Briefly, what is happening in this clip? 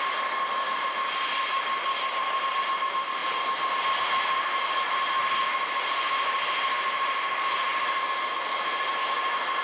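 Boeing B-52 Stratofortress's eight jet engines, military versions of the JT3, running at taxi power.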